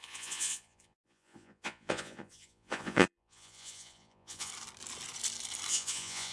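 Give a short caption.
Hard wax beads poured into the metal pot of a wax warmer, rattling and clinking against the metal and each other in several short bursts.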